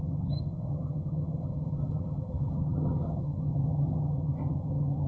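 Hero Passion Plus 100cc single-cylinder four-stroke motorcycle engine running steadily while the bike is ridden along.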